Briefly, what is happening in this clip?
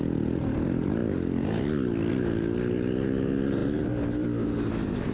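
Honda CRF110 dirt bike's small single-cylinder four-stroke engine, heard close from onboard, revving up and down as it is ridden hard around a dirt track.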